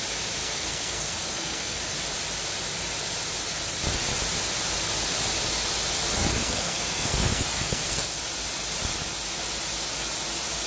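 Compressed-air spray gun hissing steadily as it sprays glaze onto a ceramic squat toilet pan. The hiss swells a little in the middle, with a couple of dull low thumps.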